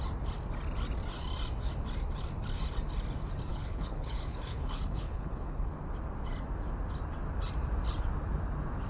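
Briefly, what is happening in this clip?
Wild birds calling: many short, sharp calls throughout.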